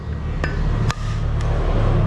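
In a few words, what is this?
coconut cutting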